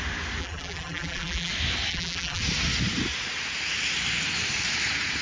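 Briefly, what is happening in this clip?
Outdoor rural ambience: wind rumbling on the microphone over a steady high hiss.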